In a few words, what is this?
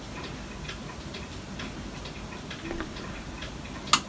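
ticking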